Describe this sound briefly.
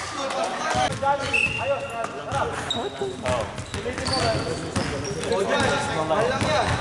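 A basketball bouncing on a hardwood gym floor during play, with players' voices calling out over it throughout.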